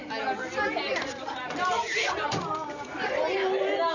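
Several voices talking over one another in indistinct chatter.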